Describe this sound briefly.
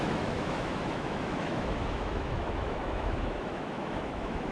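Surf breaking and washing over shoreline rocks, a steady rush of water, with wind buffeting the microphone.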